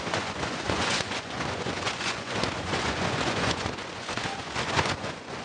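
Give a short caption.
Dense crackling and rustling of a handheld camera being handled, with fingers and clothing rubbing over the built-in microphone. The crackle is a bit quieter in the later part.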